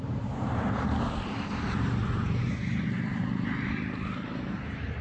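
A motor drones steadily, with a rushing noise that swells and then eases off.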